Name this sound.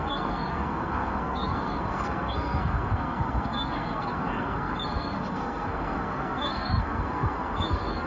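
chirp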